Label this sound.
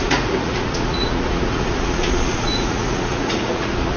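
fan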